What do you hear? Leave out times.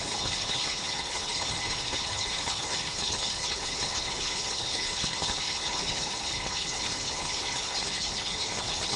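DBL 3000 on-car brake disc lathe turning a brake disc on the car's hub while its cutting tool skims the disc face: a steady high metallic hiss over a faint steady motor whine, at an even level throughout.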